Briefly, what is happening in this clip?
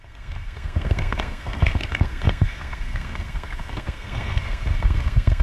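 Irregular low bumps, knocks and rubbing from a chest-mounted camera as the rider moves in a leather jacket and takes hold of a motorcycle's handlebars.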